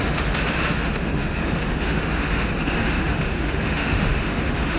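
Heavy rain and storm winds buffeting a car driving at about 45 mph on a wet road, heard inside the cabin as a loud, steady wash of noise mixed with tyre spray.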